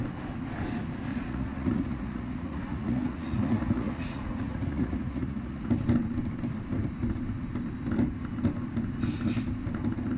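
Electric train running along the line, heard from inside the front of the car: a steady rumble of wheels on rails with a low hum and a few scattered sharp clicks.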